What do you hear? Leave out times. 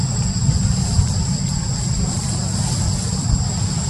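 Steady, continuous high-pitched drone of an insect chorus, over a low steady rumble.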